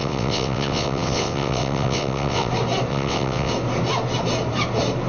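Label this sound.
bone saw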